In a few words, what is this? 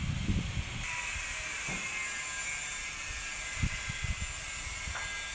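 wind noise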